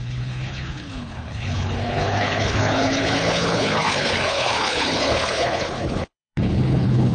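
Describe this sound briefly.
Open-wheel race car's engine revving hard as the car climbs past, its pitch rising and dropping with each gear change.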